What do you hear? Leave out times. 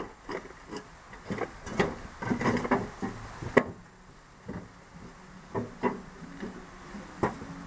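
Irregular knocks and clicks with rustling.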